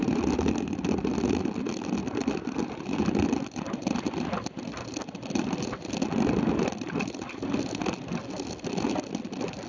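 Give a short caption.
Wind rushing over the microphone of a handlebar-mounted camera on a mountain bike ridden on a dirt road, mixed with the rumble and rattle of the tyres and bike on the rough surface. The noise surges and fades unevenly.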